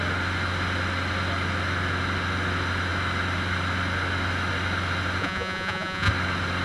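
Cessna 150's Continental O-200 four-cylinder engine and propeller running at a steady, even drone in flight, heard from inside the cabin.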